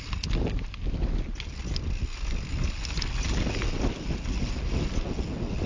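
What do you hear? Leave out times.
Wind buffeting the microphone with a steady low rumble, over a 2013 Santa Cruz Tallboy LTc mountain bike rolling down a rocky dirt trail, its tyres and frame giving off scattered clicks and rattles.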